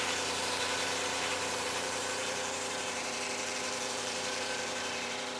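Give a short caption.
A homemade circular sawmill with an engine running steadily, its big circular blade ripping through a log in two long cuts.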